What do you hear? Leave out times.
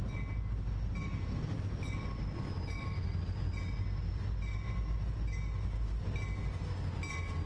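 Diesel freight train approaching and drawing alongside.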